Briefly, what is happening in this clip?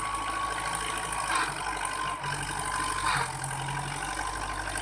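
Diesel engine of a 510 farm tractor labouring as it pulls a heavily loaded sand trailer.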